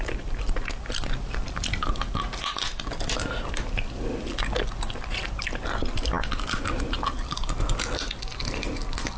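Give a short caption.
Close-miked chewing and biting into spicy crab claws, with repeated crunches and cracks of shell between bites.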